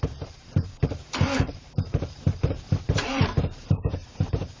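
Car engine being cranked by the starter in rhythmic chugging pulses while the gas pedal is pumped, with two louder sputters about a second and a half and three seconds in as it tries to fire. This is typical of an engine being flooded with fuel.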